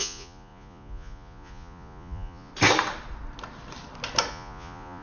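Workshop handling sounds at a galvanized steel gutter: a sharp click just after the start, a louder brief clatter about three seconds in, then a few lighter knocks, as the sealant tube and tools are put down and picked up.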